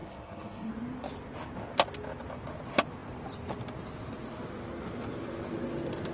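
Bullock Aero steering-wheel lock being handled and fitted over a car's steering wheel: two sharp clicks about a second apart, a couple of seconds in, then a few faint ticks, over steady background noise.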